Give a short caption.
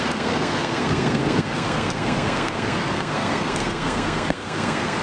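Heavy thunderstorm rain pouring steadily, a dense even hiss of the downpour on pavement and foliage.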